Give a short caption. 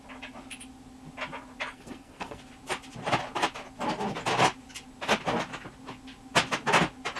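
Hand tools being handled, with irregular clicks, clinks and knocks, over a steady low electrical hum.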